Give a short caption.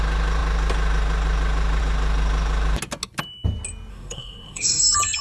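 A loud engine running with a deep, steady rumble.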